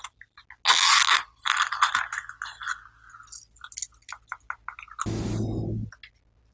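Small foam beads tipped out of a plastic container onto glossy slime: scattered clicks and crunchy crackles, loudest about a second in, then a short rushing noise about five and a half seconds in.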